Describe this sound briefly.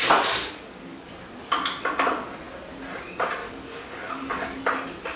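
Hard plastic clatter and clicks as white vent caps are handled and pushed into the cell openings on top of a tubular inverter battery: a few separate rattles.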